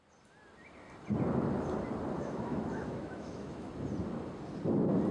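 Thunder rumbling: a peal breaks in sharply about a second in and rolls on, then swells again about four and a half seconds in.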